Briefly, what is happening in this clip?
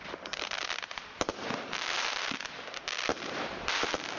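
Aerial fireworks going off in quick succession: many sharp bangs over a continuous crackle of bursting shells, with no pause.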